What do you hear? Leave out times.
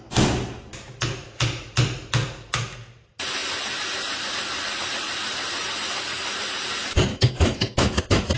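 Hammer blows on a steel punch, driving a part held in a bench vise on a cast-iron scale mechanism.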